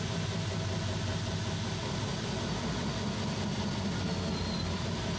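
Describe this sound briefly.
Hilti core drill running steadily as its core bit cuts through a masonry wall: a continuous motor hum and whine with a slight pulsing, no pauses.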